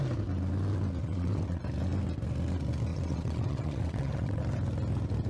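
A loud engine revving, with a brief rise and fall in pitch just at the start, then running steadily.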